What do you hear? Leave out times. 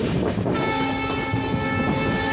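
Passenger coaches running over the track with a steady rumble and clatter of wheels.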